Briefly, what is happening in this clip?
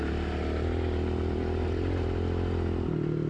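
Pit bike engine under way, its pitch rising as the throttle opens and dropping off again, over and over as the rider accelerates and backs off around the track.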